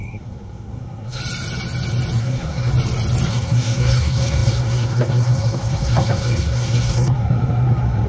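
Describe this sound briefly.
Chunks of raw meat sizzling loudly in hot oil in a saucepan.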